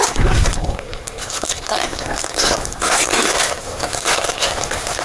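Clear plastic shrink wrap being torn and peeled off a small cardboard box, crinkling irregularly in the hands, loudest about half a second in.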